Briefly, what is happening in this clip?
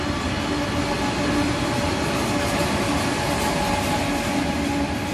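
Passenger train pulling out past a station platform.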